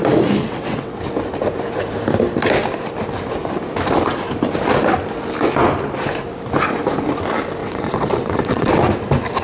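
Toy figure packaging being opened by hand: crinkling and rustling, with irregular sharp crackles.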